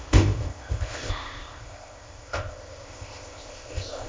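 Knocks and clunks of a glass and bottle handled at a kitchen sink and counter: one sharp knock about a third of a second in, softer ones around a second in, and another knock about two and a half seconds in.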